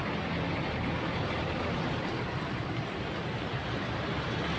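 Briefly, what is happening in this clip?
Road traffic going by steadily.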